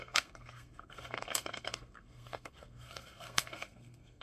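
Rustling and crinkling of a vellum sticker bag and its sticker sheets being handled and opened, with a few sharper crackles.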